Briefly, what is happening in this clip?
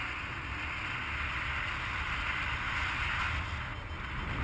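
Wind rushing over the microphone of a camera mounted on a flying paraglider pilot's harness, a steady rumble that swells and eases as the glider circles.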